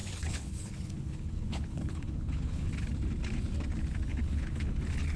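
MAZ-107 city bus under way, heard from inside the passenger cabin: a low engine drone and road rumble that grows slightly louder as the bus gathers speed, with a few short knocks and rattles.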